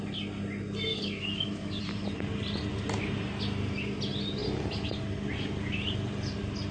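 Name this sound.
sewing machine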